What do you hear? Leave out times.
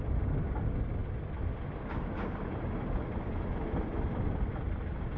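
Steady road and engine rumble of a vehicle driving along a town street.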